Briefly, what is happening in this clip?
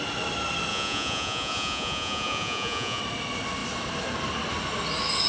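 SNCF Z 50000 (Francilien) electric train pulling into the station, growing louder as it approaches.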